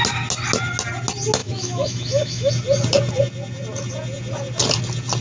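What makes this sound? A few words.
hand tool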